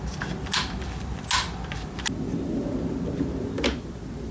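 One-handed trigger bar clamp being squeezed shut on a glued-up wood blank: a few sharp clicks, the loudest about one and a half seconds in, over a faint low hum.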